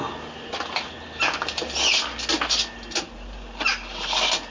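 Thin wooden laths being handled on a workbench: scattered light knocks and clicks of wood on wood, with a few short scraping or sliding sounds.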